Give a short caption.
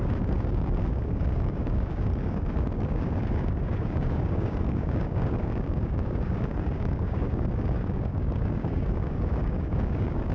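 Steady wind noise buffeting the microphone of a camera on a motorcycle cruising at motorway speed, with the bike's running and road noise blended underneath.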